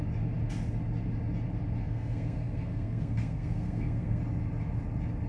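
Steady low rumble and hum of a bulk carrier under way through sea ice, heard from inside the ship's superstructure, with a short click about half a second in.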